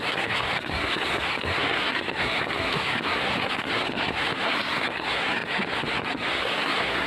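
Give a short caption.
Steady rain falling, with many separate drops striking close by as short, sharp ticks.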